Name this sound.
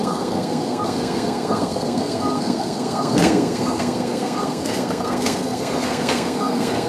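patient monitor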